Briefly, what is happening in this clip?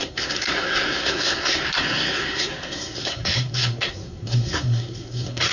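A tarot deck being shuffled by hand: a run of irregular card snaps and taps.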